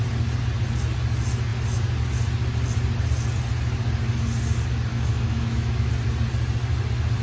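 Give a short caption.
Straight razor scraping through lathered stubble in short, faint strokes, over a steady low hum.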